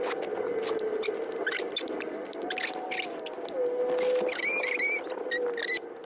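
Soft clicks and rustles of a newborn in a cotton sleeper being handled and lifted on a bed, with a brief high squeak about four and a half seconds in.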